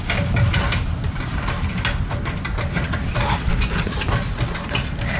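Irregular clinks and knocks of metal hand tools and parts being handled during suspension work on a truck.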